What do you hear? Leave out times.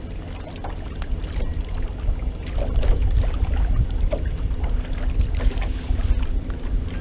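Water slapping and splashing against the hull of a Precision 18 sailboat under way, in irregular small splashes over a low wind rumble on the microphone.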